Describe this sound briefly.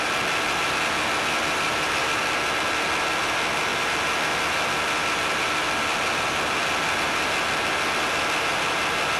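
Paramotor engine and propeller droning steadily at cruise, with an even rushing hiss and a steady high tone over it.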